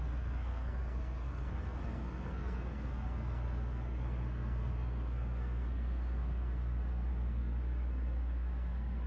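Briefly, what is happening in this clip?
Diesel engines of heavy construction machinery running with a steady low rumble.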